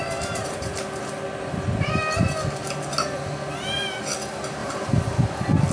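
A domestic cat meowing three times, about two seconds apart, each call short and bending in pitch, over quick scratchy clicks.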